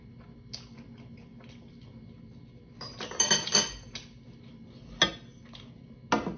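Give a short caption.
Metal chopsticks and spoon clinking against a stainless steel pot and bowl during a meal of kimchi stew, with some chewing.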